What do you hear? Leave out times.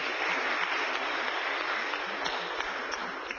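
Audience applauding.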